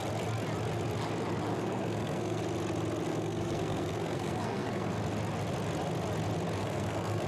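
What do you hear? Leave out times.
Demolition derby cars' engines running steadily: a loud, continuous low drone.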